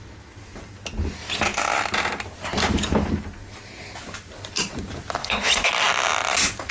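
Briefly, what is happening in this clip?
Lever-type bead breaker of a Pittsburgh Automotive mini tire changer being worked around a lawn-tractor tire to break the bead off the rim: irregular creaking and scraping strokes.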